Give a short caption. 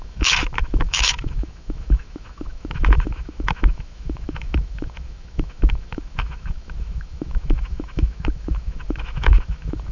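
Mountain bike rattling and bumping along a dirt singletrack, heard from a camera riding on the rider or bike.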